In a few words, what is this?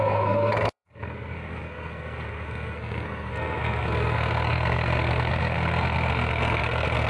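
diesel engine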